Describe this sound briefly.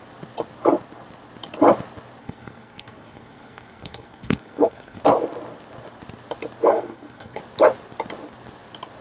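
Computer mouse clicking faintly while drawing and selecting in CAD software: scattered single clicks and quick pairs, at uneven intervals.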